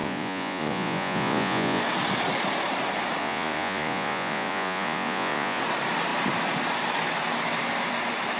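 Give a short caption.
Class 158 diesel multiple unit running alongside the platform, its diesel engines droning over the rumble of the train.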